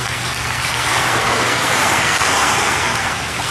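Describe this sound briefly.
Small Gulf waves lapping on a shelly beach.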